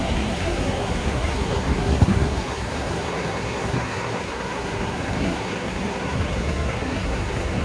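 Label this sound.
truck engine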